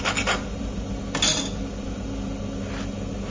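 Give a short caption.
A cloth rubbed briskly over the crust of a flatbread in its pan, a fast steady scratching.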